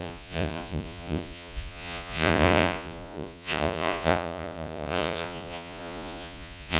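Oil sizzling in a frying pan of peppers, with pots and lids clattering and knocking as a cabinet is searched for a lid; two sharp knocks near the end are the loudest.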